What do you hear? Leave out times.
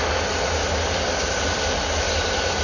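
Two CSX GE ES44AH diesel locomotives running steadily as they move slowly through the yard: a constant low engine hum with a faint steady high whine over it.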